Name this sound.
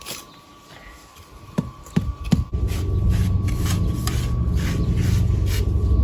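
scraping tool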